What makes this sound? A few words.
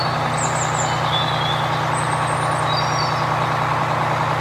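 vehicle engine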